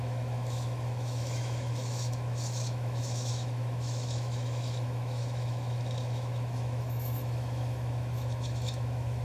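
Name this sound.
straight razor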